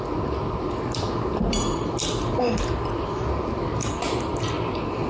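A young macaque eating soft custard apple flesh: a handful of faint, wet mouth clicks and smacks, scattered a second or so apart.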